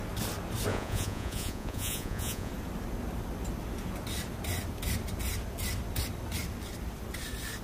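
Hand wire brush scrubbing the muck-caked flail rotor shaft and chain mounts of a muck spreader, in a run of short, irregular strokes, cleaning the mounts so new flail chains can be bolted on.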